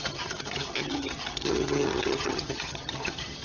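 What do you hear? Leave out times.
A sheet of A4 paper being folded by hand into a paper airplane: the paper rustles, with sharp crease clicks throughout.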